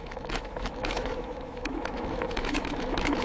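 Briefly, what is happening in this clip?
Mountain bike rolling over a dirt trail, heard through a camera mounted on the bike: tyres on dirt, the chain and parts of the bike rattling.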